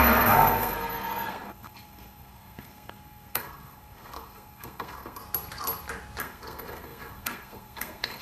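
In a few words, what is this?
milling machine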